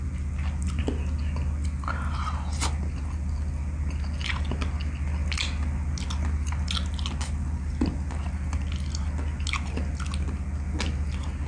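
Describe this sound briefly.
A person chewing mouthfuls of rice and saucy meat eaten by hand, close to the microphone: many small, sharp mouth clicks and smacks, a few louder than the rest, over a steady low hum.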